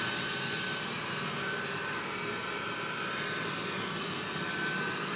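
Dreame Bot L10 Pro robot vacuum running steadily on a small rug, its fan and brushes making an even noise with a thin, steady high whine on top. It stays in standard suction mode and has not yet switched to its carpet boost.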